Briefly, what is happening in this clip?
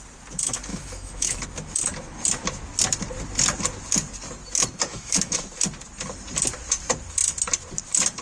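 Ratchet wrench clicking in quick runs as a bolt is turned.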